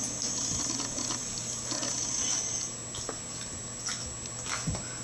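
Soft, scattered clicks and scuffling as a six-week-old boxer puppy mouths and climbs on an adult boxer, with a slightly louder pair of clicks near the end.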